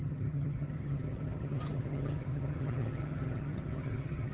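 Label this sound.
car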